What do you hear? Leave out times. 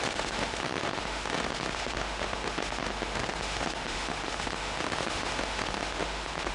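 Dense, irregular crackle over a steady hiss, with a constant low hum underneath: the surface noise of an old film's sound transfer rather than any sound from the scene.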